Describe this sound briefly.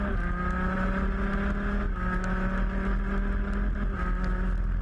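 125cc two-stroke shifter kart engine running hard, heard onboard.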